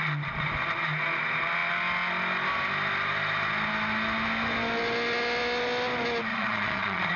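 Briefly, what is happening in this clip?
Open-wheel single-seater race car's engine at racing speed, heard onboard.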